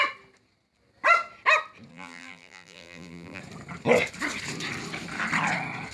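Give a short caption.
Several dogs play-fighting, growling.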